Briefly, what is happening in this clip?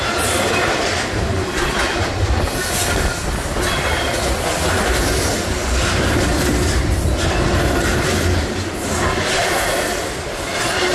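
CSX double-stack container train rolling past below: a steady rumble of the cars with irregular clacks and clanks of wheels over the rail joints.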